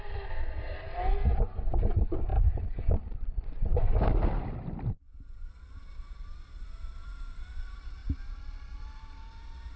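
Heavy wind rumbling on the microphone with scattered knocks and a loud thump, cut off suddenly about four and a half seconds in. After it, a quieter steady hiss with a faint whine slowly rising in pitch, typical of a zipline trolley's pulleys rolling faster along the steel cable.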